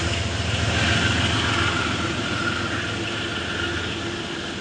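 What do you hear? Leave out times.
A Metro-North GE Genesis P32AC-DM locomotive at the rear of a departing push-pull train. The low drone of the locomotive and the rumble of the train fade steadily as it pulls away.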